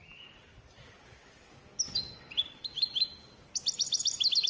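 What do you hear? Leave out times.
European goldfinch calling: a few separate chirps.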